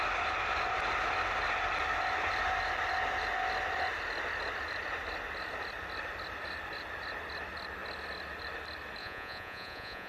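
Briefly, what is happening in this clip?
A KiHa 183 series diesel train approaching and passing.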